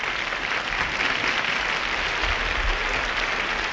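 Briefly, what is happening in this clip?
Studio audience of adults and children applauding steadily.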